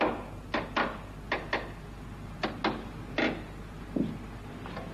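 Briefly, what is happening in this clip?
Hammer tapping sheet steel on a car body, fitting a repair panel in place before welding. A quick run of sharp metallic taps comes first.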